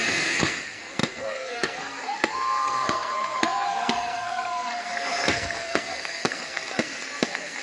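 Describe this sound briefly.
Ground spark fountains hissing steadily.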